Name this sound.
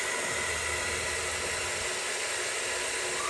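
hiss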